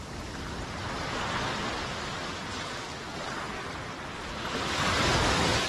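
Sea waves breaking and washing up the beach: a gentle surge about a second in, then a louder wave breaking near the end.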